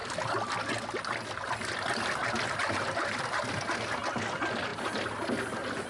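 A wooden pole churning sheer yakh (Afghan ice cream) mix in a metal pot: continuous wet sloshing with a quick run of slaps and scrapes against the pot's sides.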